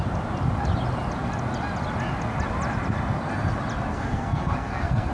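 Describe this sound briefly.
A dense chorus of many birds calling at once, with many short high chirps over a continuous chatter.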